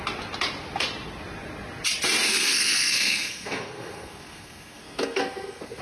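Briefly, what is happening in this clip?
Machinery on a sheet-metal pan welding line.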